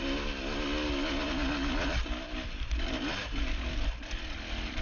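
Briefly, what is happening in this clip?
Beta 300 RR two-stroke enduro motorcycle engine under way off-road, its pitch rising and falling again and again as the throttle is worked, heard from the handlebar-mounted camera.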